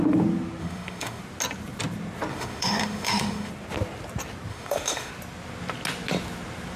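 Chuck key tightening a three-jaw lathe chuck onto a steel bar, with a short metallic rasp at the start. It is followed by a scatter of separate sharp metal clicks and clanks, some ringing briefly, as the key and the clamped work are handled.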